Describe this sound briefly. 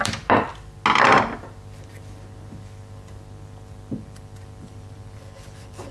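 Scattered small knocks, clicks and brief rustles of a carved wooden spoon and its leather cord being handled on a workbench, over a faint steady hum.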